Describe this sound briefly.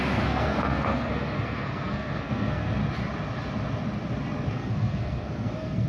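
Street traffic: vehicles running past with a steady low rumble.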